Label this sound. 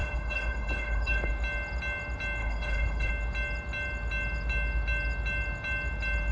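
crossing bell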